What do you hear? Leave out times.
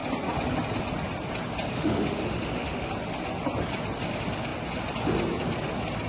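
Automatic inline oil-filling line running, with steady mechanical noise from the conveyor and machine, broken by a few short clunks.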